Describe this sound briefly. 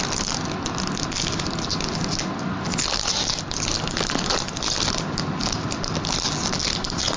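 Foil wrapper of a Marvel Eternals trading-card pack being torn open and crinkled.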